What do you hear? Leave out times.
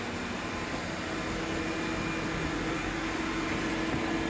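Several robot vacuums running at once on a hardwood floor, a steady whir of suction motors and brushes with a faint hum.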